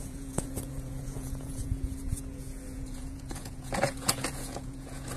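Loose potting soil mixed with white grit spilling and rustling out of a small plastic pot into a black tub, with small ticks of grit, loudest about four seconds in. A faint steady hum runs underneath.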